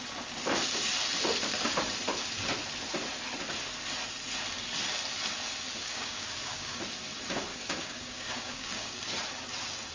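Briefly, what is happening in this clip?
Shiitake, enoki and negi stir-frying in a hot frying pan: a steady sizzle, broken by sharp knocks of the stirring utensil against the pan.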